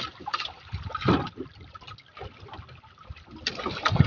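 Seawater sloshing and trickling against the hull of a small wooden outrigger fishing boat, uneven and splashy, with two light knocks near the end.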